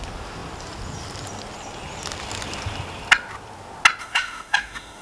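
Hand-held friction pot call worked with a striker: after about three seconds, four short, sharp turkey-hen notes in an uneven quick series, with a brief scratchy noise just before the end.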